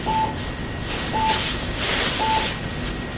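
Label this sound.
patient monitor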